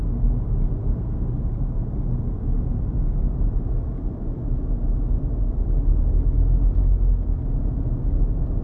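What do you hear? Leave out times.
Road noise inside a moving car: a steady low rumble of tyres and engine at cruising speed.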